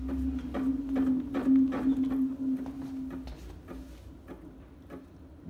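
Homemade 2500 W permanent-magnet alternator with 32 neodymium magnets and 12 coils, spun by hand while charging batteries. It gives a steady hum with a low rumble and scattered clicks, dying away after about three and a half seconds as the rotor slows.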